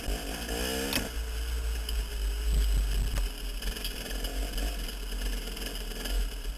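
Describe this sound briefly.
Two-stroke KTM 300 dirt bike engine revving up and down as it picks its way over rocks, with a heavy deep rumble underneath and a few sharp knocks.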